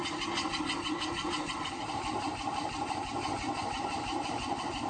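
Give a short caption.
Atlas automatic steam engine running steadily, its exhaust chuffing in a fast, even stream of beats with steam hissing out of the exhaust pipe.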